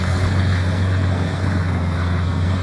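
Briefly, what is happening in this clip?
ARO 4x4's engine running steadily as it drives through slushy snow, with tyres churning the slush, the sound fading slightly as it pulls away.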